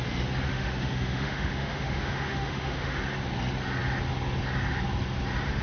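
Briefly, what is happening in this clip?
Diesel construction machinery running on a roadworks site.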